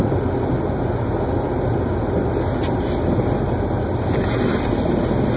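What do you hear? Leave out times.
Steady low rumble of a car's engine and tyres heard from inside the cabin while creeping through slow traffic on a wet street.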